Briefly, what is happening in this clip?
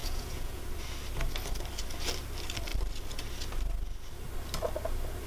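Richardson's ground squirrel moving about in a wooden hide: claws scraping and pattering on the wooden floor and rustling wood shavings, in scattered short scratches and clicks.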